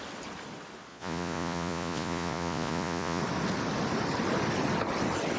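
Whitewater rushing around a kayak in a river gorge rapid: a steady rush of water noise that jumps louder about a second in.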